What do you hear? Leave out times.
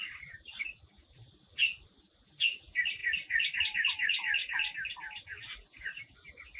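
Small songbirds chirping and twittering in quick high notes.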